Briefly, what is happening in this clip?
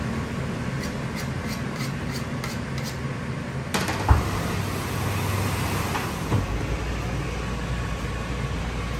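Steady low hum of kitchen machinery.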